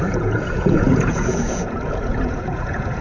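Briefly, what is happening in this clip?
Underwater ambience recorded through a camera housing: a low rumble.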